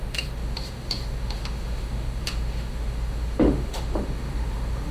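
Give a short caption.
Metal spoon clinking and scraping against the side of a small pot while scooping out flatbread batter, a dozen or so light, ringing clinks at irregular intervals.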